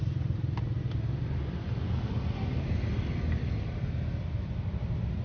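Steady low rumble of road traffic. A few sharp plastic clicks in the first second or so come as the snap-on lid of a plastic food tub is unclipped.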